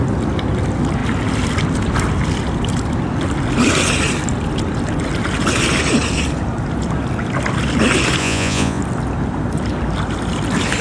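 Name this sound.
water splash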